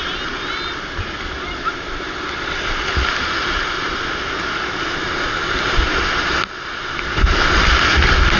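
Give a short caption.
Whitewater rapids rushing around a kayak, with paddle strokes and splashes.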